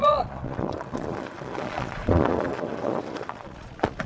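A man's drawn-out shouted drill command, ending just after the start, then wind buffeting the microphone in an open field.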